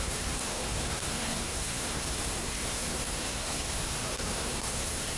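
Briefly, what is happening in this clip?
About a dozen faint, irregular clicks from a hook pick lifting the pin tumblers in the brass cylinder of an old-style Federal Super padlock held under tension, with near silence between them.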